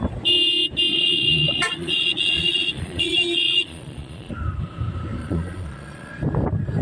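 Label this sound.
vehicle horn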